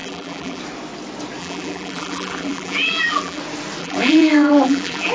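A wet calico cat meowing twice over the steady spray of a handheld shower wand rinsing her in a bathtub: a short high meow about three seconds in, then a longer, lower meow a second later.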